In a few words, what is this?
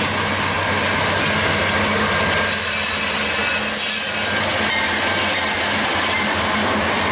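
freight train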